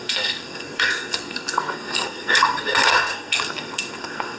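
Loose chainsaw chain clinking and rattling against the steel guide bar as it is worked onto the bar by hand: scattered light metallic clicks, with a sharp one about a second in and a cluster near three seconds.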